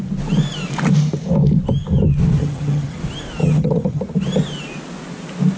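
Handling noise in a fishing kayak: irregular knocks and rubs on the hull as a spinning rod and line are worked. A bird repeats a short arched call several times over it.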